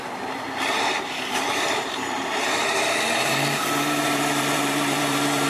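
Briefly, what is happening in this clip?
Tatra 8x8 trial truck's diesel engine labouring under load.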